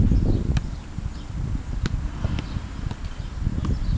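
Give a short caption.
A football being juggled.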